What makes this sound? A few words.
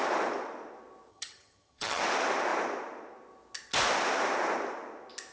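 pistol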